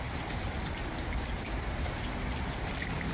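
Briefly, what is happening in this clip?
Rain falling steadily, with scattered individual drops ticking sharply close by.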